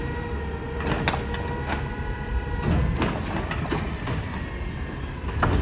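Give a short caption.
Heil automated side-loader garbage truck dumping a cart: the diesel idles under a steady hydraulic whine while the arm works, with several clunks of the cart banging as it is lifted, shaken out over the hopper and set back down.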